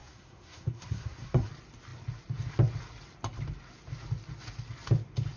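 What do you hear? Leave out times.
Cooked thin noodles being tossed and squeezed by hand with red chili sauce in a stainless steel bowl.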